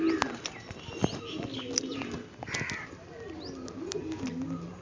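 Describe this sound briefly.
Birds calling: repeated short chirping calls over lower warbling calls, with a few sharp clicks in between.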